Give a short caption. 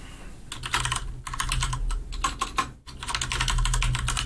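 Computer keyboard being typed on.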